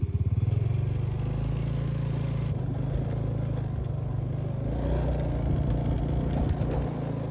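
Motor scooter's small engine running while being ridden, a steady low drone whose note shifts about four and a half seconds in.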